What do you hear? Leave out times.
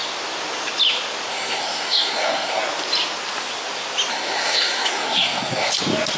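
A ferro rod being struck with a scraper to throw sparks into tinder.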